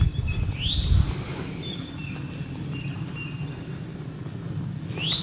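Insects trilling steadily in the woods at several high pitches, with a bird giving a short rising call twice, about half a second in and again near the end. A low rumble lies underneath.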